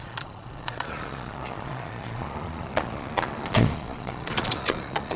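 The carbureted straight-six of a 1973 Mercedes-Benz 280 idling steadily. Over it come several clicks and knocks from a car door being handled, the loudest a thump about three and a half seconds in.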